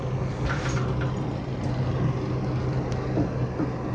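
Window air conditioner running with a steady low hum and hiss, with a few brief faint clicks and rustles about a second in and again around three seconds.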